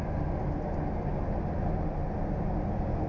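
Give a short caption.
The six-cylinder engine of a 1969 Ford Aero Willys runs steadily at highway speed, heard inside the cabin over road and wind noise.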